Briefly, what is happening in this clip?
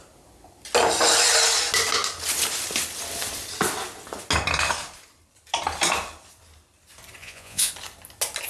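Clattering knocks of small hard objects, a spray bottle and tools, being set into a wooden crate.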